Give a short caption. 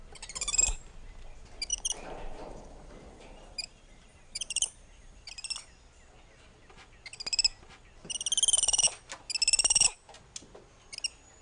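Spider monkeys calling.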